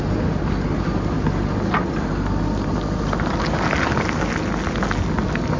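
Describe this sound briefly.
JCB backhoe loader's diesel engine running steadily while it digs into the hillside.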